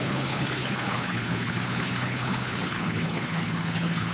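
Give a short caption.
1950 Ford 8N tractor's four-cylinder engine running steadily under load as it pulls a two-bottom plow, slowly fading as the tractor moves away.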